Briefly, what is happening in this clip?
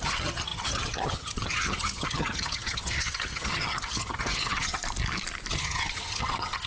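A dog chewing raw fish, meat and cartilage close to the microphone: a dense, unbroken run of crunches and clicks.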